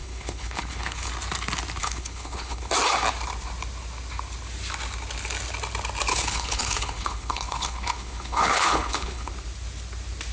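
Hands handling a plastic character toy and loose beads in a glass dish: light rustling and rattling, with two short louder scrapes, one about three seconds in and one about eight and a half seconds in, over a low steady hum.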